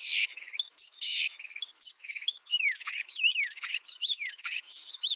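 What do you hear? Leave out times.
Starlings singing in a dense, fast chatter of chirps, clicks and whistles.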